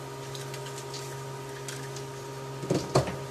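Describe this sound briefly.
Handling sounds on a wooden desk.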